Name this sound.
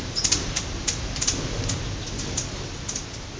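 hummingbird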